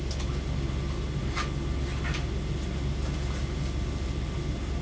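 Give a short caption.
Steady low rumble with scattered short clicks and knocks as fire-fighting gear is handled.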